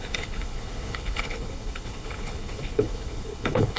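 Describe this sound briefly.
Scattered clicks and knocks from handling a clamp meter and its test leads among the air handler's wiring.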